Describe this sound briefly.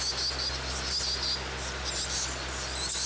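Barn swallow nestlings giving rapid, high-pitched begging chirps as they are fed at the nest, over the steady low hum of a barn fan.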